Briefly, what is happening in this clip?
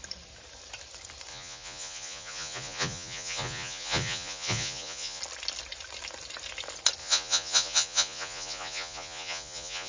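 Egg rolls deep-frying in hot peanut oil in a Fry Daddy electric deep fryer.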